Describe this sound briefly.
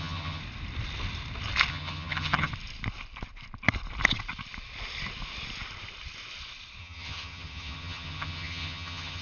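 Water rushing and slapping under a kiteboard planing fast across open water, with wind buffeting the board-mounted camera's microphone as a steady rumble and hiss. Sharp ticks of spray hit the camera.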